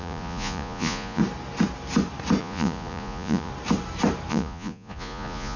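Chef's knife chopping fresh cilantro on a wooden cutting board: a run of about ten quick knife strikes, roughly three a second, starting about a second in and stopping abruptly near the end.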